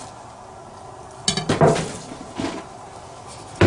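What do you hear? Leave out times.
Kitchen knife and porcelain bowl clattering while raw yellowtail is sliced for sashimi: a handful of separate sharp knocks and clinks.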